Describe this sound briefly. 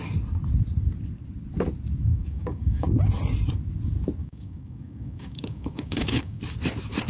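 Knife chopping vegetables, an onion among them, on a rubber cutting mat.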